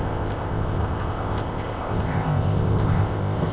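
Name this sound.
traffic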